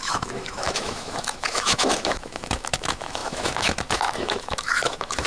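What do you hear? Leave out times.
A person biting and chewing powdery, chunky ice, with crisp crunches.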